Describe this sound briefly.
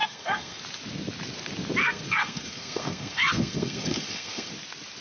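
Podenco Andaluz hunting hound yelping in short, high calls that bend in pitch, typical of a hound giving tongue on a rabbit.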